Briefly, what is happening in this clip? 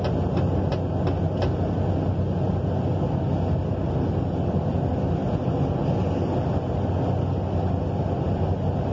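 Steady drone of a truck's engine and tyres on a wet road, heard from inside the cab.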